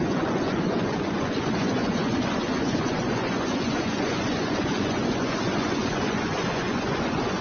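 Mi-8 transport helicopter's turbine engines and rotor running close by: a steady, even rushing noise.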